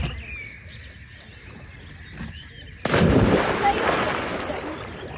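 A person jumping into the lake: a sudden loud splash about two and a half seconds in, with the spray and churning water dying away over the next two seconds.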